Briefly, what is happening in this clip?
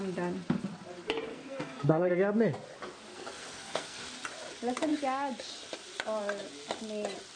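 Chopped onions frying in hot oil in an aluminium kadhai, sizzling as they are stirred for a tempering.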